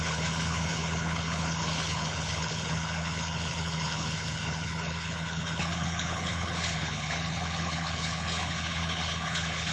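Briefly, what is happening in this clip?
Mahindra combine harvester running steadily as it cuts and threshes paddy: a diesel engine hum under the rattle and whir of the threshing machinery.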